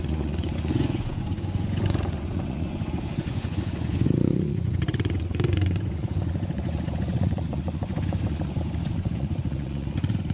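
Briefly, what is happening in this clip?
A mountain bike riding a rough trail: a steady low rush of wind on the microphone, with the bike clattering and rattling over bumps.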